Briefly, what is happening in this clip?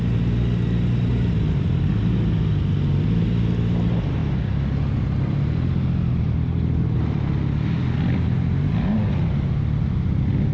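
Motorcycle engines running on the road as a steady, loud drone.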